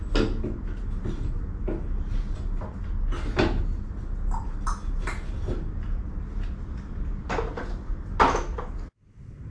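Scattered sharp knocks and clunks, about eight of them spread out, over a steady low hum; the sound cuts out suddenly for a moment near the end.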